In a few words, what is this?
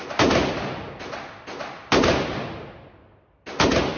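gunshot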